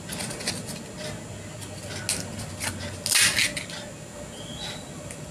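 Crisp fried puri shell cracked open with the fingers for panipuri: a few faint crackles, a sharp crack about two seconds in, then a loud brittle crunch about a second later.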